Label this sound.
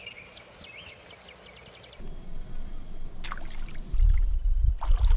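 stream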